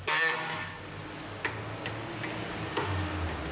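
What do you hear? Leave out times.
Socket wrench on the 18 mm bolts clamping a Nissan Qashqai's front strut to the steering knuckle.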